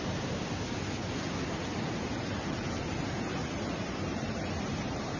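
Flash-flood water rushing down a wadi: a steady, unbroken noise of a churning muddy torrent.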